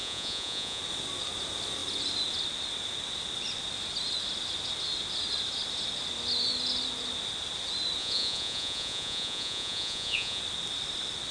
Soundscapes > Nature
Gentle Outdoor Ambience
Sorry about the handling noise at the very start of the clip. This clip was recorded on a Zoom H1N audio recorder, just next to a small river/creek. You can only just hear the water in this one, but I have uploaded another clip where the water noises are far more prominent. At one point you can hear a cow moo in the distance but that can be cut out. This will definitely seem like a boring clip but it is an effective clip for ambience.
Birds, Creek